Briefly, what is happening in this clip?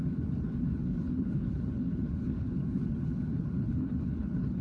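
Cabin noise of a Southwest Airlines Boeing 737 during the climb after takeoff: a loud, steady low rumble of the jet engines and rushing air, with a faint steady whine above it.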